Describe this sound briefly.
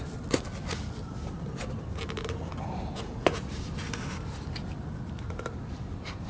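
Gloved hands working a rear shock absorber and its new bump stop.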